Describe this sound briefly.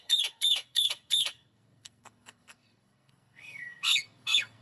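Common myna calling.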